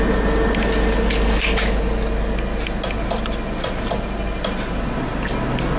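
Irregular light clicks and ticks, about a dozen, the sharpest about one and a half seconds in, over a steady low electrical hum.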